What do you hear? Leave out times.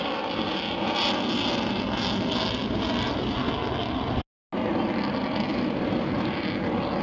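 F-22 Raptor's twin F119 afterburning turbofans, heard as loud, steady jet noise while the fighter flies overhead.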